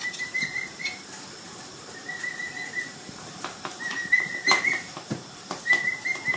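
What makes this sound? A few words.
emu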